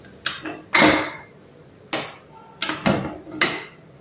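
Aluminium pressure cooker being opened after its pressure has been released: the whistle weight is lifted off and the lid is twisted free, giving about six sharp clicks and knocks, the loudest about a second in.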